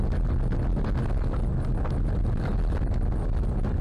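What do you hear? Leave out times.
Car tyres running on a gravel road at about 60 km/h, heard from inside the cabin: a loud, steady rumble with many small clicks of loose stones.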